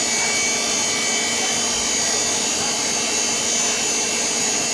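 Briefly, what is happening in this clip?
VAX 4000-100A minicomputer running as it boots OpenVMS: a steady whir from its cooling fans and spinning disk, with several steady whining tones over it.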